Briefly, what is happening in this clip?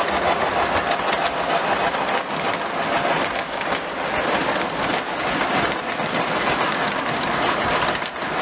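Lionel O27 model trains running steadily on three-rail track: the continuous mechanical whir of the electric motors with the rattle of wheels on the rails.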